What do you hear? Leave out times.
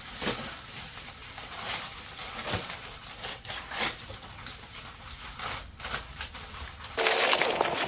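Irregular rustling and crinkling with scattered light clicks and knocks, like dry material being handled.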